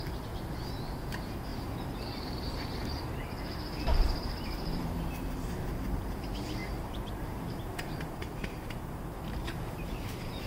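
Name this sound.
bird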